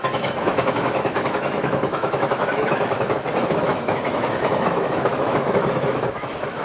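Mine train roller coaster climbing its chain lift hill: a dense, rapid clatter from the lift chain and the anti-rollback ratchet, over a steady low hum from the chain drive that stops about six seconds in as the train crests the hill.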